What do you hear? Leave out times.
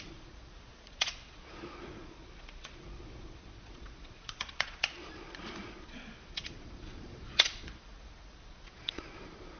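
Computer keyboard typing mixed with mouse clicks: a scattering of separate, light key and button clicks at irregular intervals.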